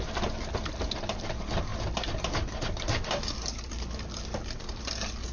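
Wire whisk beating thick chocolate cake batter in a stainless steel saucepan, its wires clicking and scraping rapidly and unevenly against the pan.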